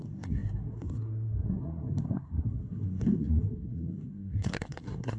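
Handling noise of the phone that is recording: crunchy rubbing and a string of knocks and clicks from fingers on the phone, with several louder knocks about two and a half seconds in and near the end.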